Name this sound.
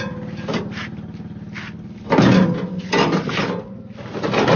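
machinery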